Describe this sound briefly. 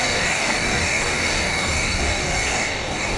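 Steady hissing railway-station background noise, with a few faint footsteps on the concrete stairs of the footbridge.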